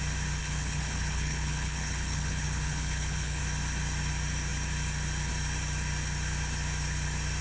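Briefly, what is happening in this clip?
Large band sawmill running steadily.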